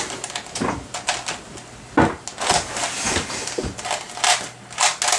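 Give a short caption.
A Type A 3x3 speed cube being turned fast, its layers clicking in quick runs broken by short pauses.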